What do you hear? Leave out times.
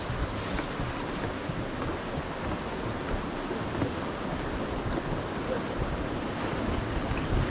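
Wind buffeting the microphone over a steady rushing outdoor noise, growing gradually louder.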